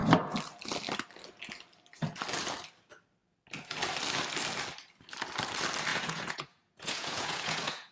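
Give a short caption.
Parchment paper crinkling in short spells with brief pauses, as it is gripped and lifted to pull a baked loaf out of its pan.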